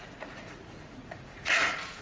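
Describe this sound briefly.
Rubber balloons being squeezed and cut open over a glass bowl: liquid squirting and squelching, tiny foam beads crackling and rattling into the bowl, and scissors snipping the balloon rubber.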